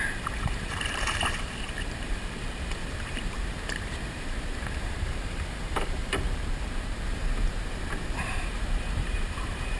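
Low, steady water and wind rumble around a fishing kayak, with a few faint sharp clicks and knocks, two of them close together about five and a half seconds in.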